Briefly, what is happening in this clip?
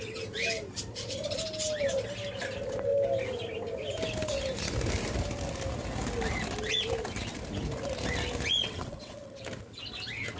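A cage full of doves cooing over and over in low, gliding notes.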